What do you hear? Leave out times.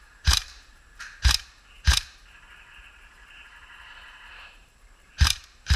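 Tokyo Marui AKS-74U recoil-shock electric airsoft gun fired on semi-auto.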